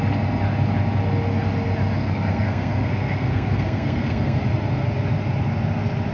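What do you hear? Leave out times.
Hitachi hydraulic excavator's diesel engine running steadily as a low, even hum, with workers' voices faint in the background.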